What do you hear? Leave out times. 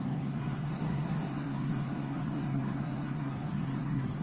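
Farm tractor's engine revving up and down over and over as the front-end loader lifts logs, with a few sharp knocks.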